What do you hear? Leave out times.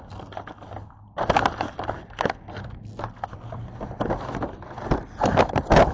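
Stiff plastic takeout packaging crinkling and crackling right by the microphone as it is handled.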